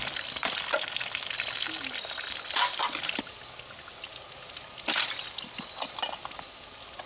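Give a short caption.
Shot-through aluminium soda cans being lifted out of their box and handled, soda pouring and dripping from the holes, with a few sharp clinks and knocks as the cans hit each other and the table.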